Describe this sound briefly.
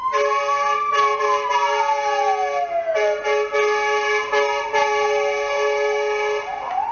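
Emergency sirens from a police car and fire engine.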